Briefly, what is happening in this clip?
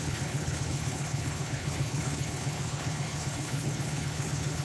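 Chevrolet small-block V8 idling steadily with an even, rhythmic pulse. The newly fitted electric radiator fans run alongside, switched on by their temperature sensor at about 182 °F as the engine warms.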